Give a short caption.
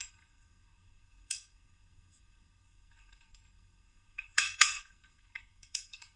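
Scattered sharp metallic clicks and clinks as a 10 mm stainless steel locking collar is handled, unlocked and locked, including the click of its spring-loaded brass locking plate being pushed home.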